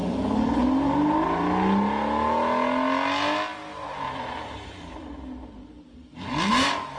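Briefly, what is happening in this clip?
Aston Martin Rapide S's V12 engine through an Fi Exhaust valved catback system, revved while parked: idling.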